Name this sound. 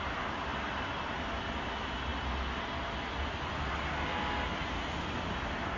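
traffic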